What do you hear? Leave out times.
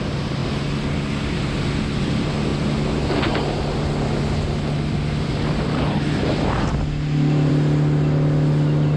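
Outboard motor on an aluminum North River boat running at speed, heard on board with wind and water rush.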